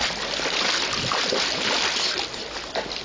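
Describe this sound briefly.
A yellow Labrador retriever swimming and paddling hard in a pool, its legs splashing and sloshing the water continuously in uneven surges.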